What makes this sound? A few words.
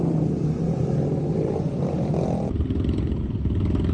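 motorcycle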